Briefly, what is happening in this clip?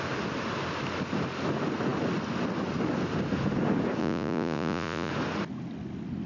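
Wind buffeting the microphone and water washing, over a low steady drone from a passing high-speed catamaran ferry's engines.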